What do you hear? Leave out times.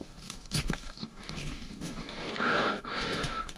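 Irregular rustling and crunching of shrub branches and dry undergrowth as a dead young wild boar is handled under a bush, mixed with short wheezy breaths.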